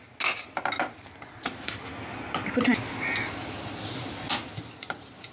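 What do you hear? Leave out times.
Kitchenware being handled on a wooden rolling board: a handful of sharp knocks and clatters from the rolling pin, board and a plate.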